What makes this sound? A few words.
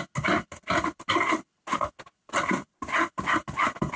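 glue brush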